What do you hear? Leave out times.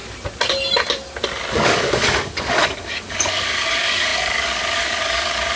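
A few light clicks and knocks.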